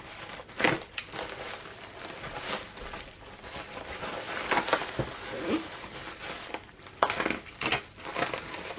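Plastic bubble wrap crinkling and crackling in irregular bursts as hands slit it open and pull it back off a paper pad.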